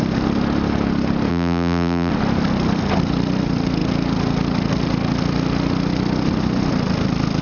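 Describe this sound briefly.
Briggs & Stratton LO206 single-cylinder four-stroke kart engine at racing speed, heard from on board. Its revs climb and fall several times as the kart accelerates and slows for corners.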